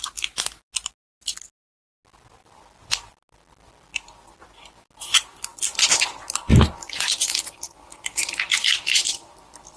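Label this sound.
plastic bag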